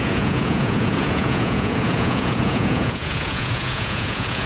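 Heavy rain and rushing air on a moving vehicle, a loud steady hiss over a low road rumble; the rumble eases a little about three seconds in.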